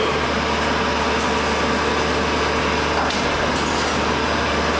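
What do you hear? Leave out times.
Factory machinery running: a steady, loud drone with a constant hum and a few faint clicks.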